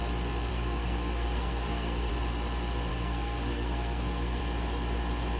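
A steady machine hum: a deep drone with a few faint steady tones and a light hiss above it.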